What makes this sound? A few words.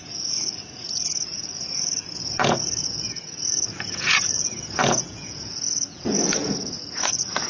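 insects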